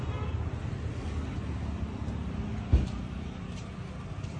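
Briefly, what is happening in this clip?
Tractor diesel engine running steadily, with road traffic behind it.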